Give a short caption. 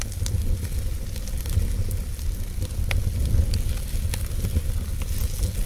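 Wood fire burning in a fireplace: a steady low rumble of flame with a constant hiss and frequent small crackles and pops from the burning logs.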